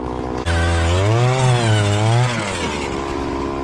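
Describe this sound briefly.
A small engine runs steadily.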